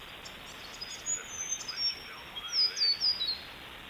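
Bird calls: a run of high whistled notes, several sliding down in pitch, loudest about three seconds in, over a steady hiss.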